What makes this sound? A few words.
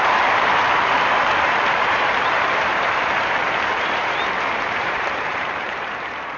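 applause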